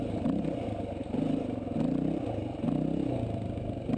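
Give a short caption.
Dirt bike engine being ridden, its pitch rising and falling again and again as the throttle is worked.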